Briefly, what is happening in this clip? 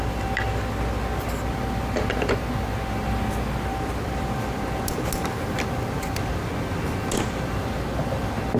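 Scattered light clicks and knocks of plastic change-part keys being pulled off a bottle filler's guide rails and star wheel, over a steady background hum.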